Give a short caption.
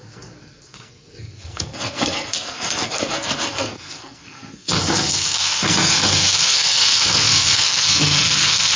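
Chunks of boiled taro sizzling in a hot frying pan.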